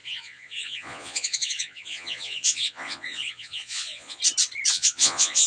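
Caged finches chirping: many short high chirps, with rapid even runs of about eight a second around a second in and again near the end, over lower rustling.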